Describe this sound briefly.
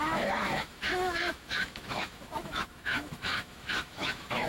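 Small fluffy dog making excited play sounds: a quick string of short yips and growls.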